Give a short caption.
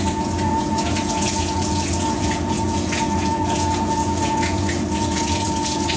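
Water running through an industrial washing machine's plumbing, over the steady hum of laundry machinery.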